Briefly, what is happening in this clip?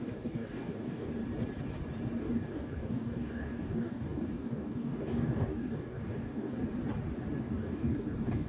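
Steady rumble and rattle of a passenger train running along the track, heard from on board a coach, with a low steady hum underneath.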